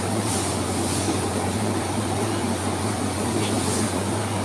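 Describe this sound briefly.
Steady low hum and fan noise of refrigerated supermarket display cases running, with a few faint short hisses over it.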